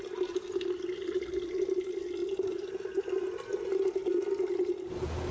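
A thin stream of water pouring and splashing into a partly filled terracotta pot, with a steady hollow note from the pot, as the base of a traditional steamer is filled. The pour stops about four and a half seconds in, followed by a short sharp click near the end.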